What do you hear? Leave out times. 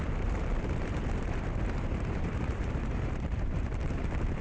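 Strong wind blowing over a camera's microphone: a loud, steady, noisy buffeting, deepest in the low end, with no break.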